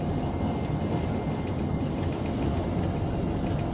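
Steady engine and road noise of a Scania lorry cruising on a highway, heard inside its cab, with a low rumble and a faint steady tone running through it.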